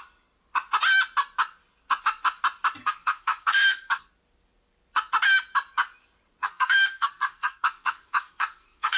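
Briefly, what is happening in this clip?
Hen clucking in quick runs.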